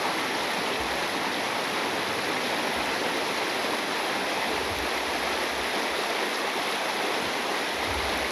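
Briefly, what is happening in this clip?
Waterfall and shallow river rapids rushing steadily: a constant, even roar of falling and tumbling water.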